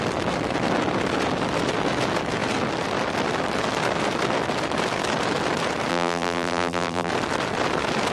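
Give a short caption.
Steady rush of wind over the microphone on a moving motorcycle at road speed, the engine not standing out from it.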